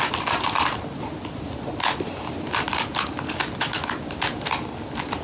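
Plastic puzzle cube being twisted by hand: faint, irregular clicks as its layers turn.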